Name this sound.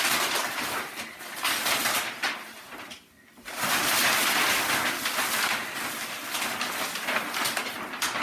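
wrapping paper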